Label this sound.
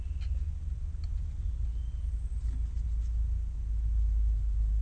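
rumble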